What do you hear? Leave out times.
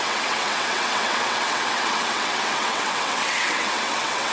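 Electric motor machinery running steadily: a loud, constant, even hum-and-hiss with a few faint clicks, no change in speed.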